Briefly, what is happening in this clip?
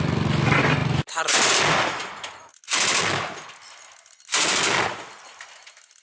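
Heavy gunfire.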